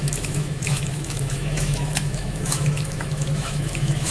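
A hand squishing and kneading chicken pieces through a wet green chilli and curd marinade in a steel bowl, with soft wet squelches and small ticks, over a steady low hum.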